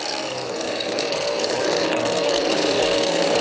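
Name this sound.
scooter engine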